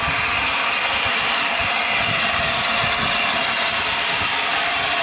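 Peppercorn A1 Pacific steam locomotive 60163 Tornado moving slowly along the platform on its train, a steady mix of running noise and steam. A brighter hiss comes in about three and a half seconds in.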